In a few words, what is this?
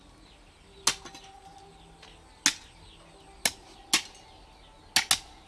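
knocking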